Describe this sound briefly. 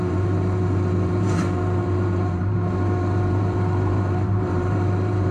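Wood chipper's engine running steadily at a constant speed, a level droning hum with no change in load, and a few brief knocks over it.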